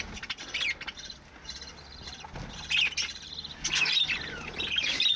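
A flock of budgerigars chattering with many quick chirps, with louder squawking calls in the second half.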